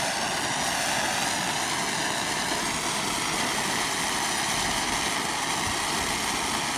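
Propane torch burning with a steady hiss while it heats a crimped ground-wire connector so that solder melts and flows into it.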